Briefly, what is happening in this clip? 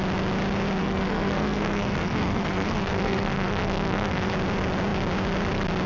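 Black Mamba H-quad quadcopter's motors in flight, a loud, distorted hum buried in heavy hiss. Its pitch wavers as the throttle changes.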